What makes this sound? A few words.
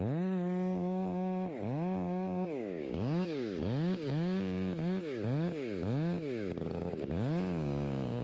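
chainsaw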